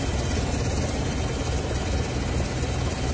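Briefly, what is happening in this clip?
Helicopter in flight, heard from inside the cabin: a loud, steady rotor and engine noise with a low rumble and a faint steady whine.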